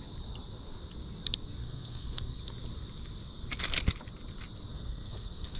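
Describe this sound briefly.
A steady high drone of insects over a low rumble, with scattered clicks and knocks.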